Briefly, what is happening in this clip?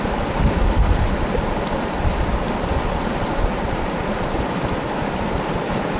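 Steady rushing of a fell stream.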